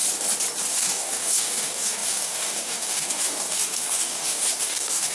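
A two-year-old filly walking on a dirt trail covered with dry leaves: faint, irregular crunching and crackling of hooves in the leaf litter.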